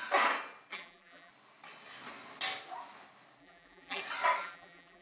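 Flat metal spatula scraping and stirring through a thick curry in a metal wok: four or five sharp scrapes against the pan, a second or two apart.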